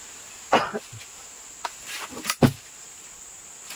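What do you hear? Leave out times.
Steady high-pitched insect drone.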